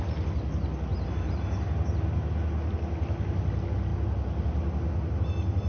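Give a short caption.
Steady low drone of a towboat's diesel engines, with a few short high chirps scattered over it.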